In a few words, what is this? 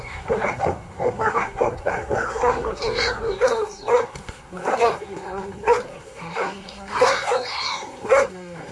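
dog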